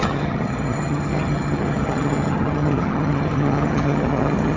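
International TD8G crawler dozer's diesel engine running steadily as the dozer skids a log up a steep slope.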